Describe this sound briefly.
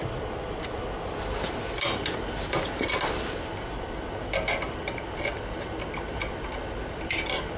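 Irregular small metallic clicks and clinks of hands and screws as a test fixture is fitted and screwed down on a plug-and-socket endurance test machine. The clicks come in scattered clusters over a faint steady background.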